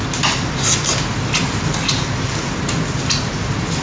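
Close-miked wet chewing of tiger prawn meat: a run of short mouth clicks and smacks, roughly one every half second, over a steady low hum.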